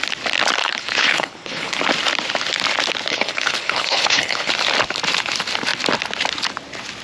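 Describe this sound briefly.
Heavy plastic MRE meal bag being crinkled and torn open by hand.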